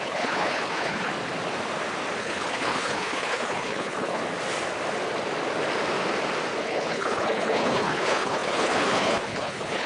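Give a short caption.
Waves breaking and washing in a rough ocean inlet, with wind on the microphone; the rush of water rises and falls in several surges.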